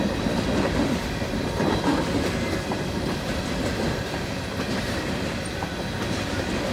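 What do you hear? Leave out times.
Freight train of CSX coal hopper cars rolling past at close range: a steady rumble of steel wheels on the rails with frequent clicking over the rail joints.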